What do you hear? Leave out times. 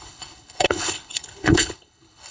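Plastic takeaway packaging, a thin carrier bag and a clear plastic food-box lid, crinkling and rustling as it is handled.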